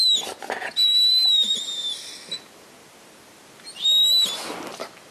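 White shepherd dog whining in thin, high-pitched cries while pawing at its owner to keep her from getting up, a seizure alert dog's alerting behaviour. There is a short cry at the start, a longer wavering cry about a second in, and another short cry about four seconds in, with brief rustling of paws on the blanket.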